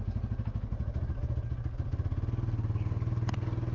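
Motorbike engine running steadily as the bike rides along a dirt lane, heard from on the bike, with one sharp knock about three-quarters of the way through.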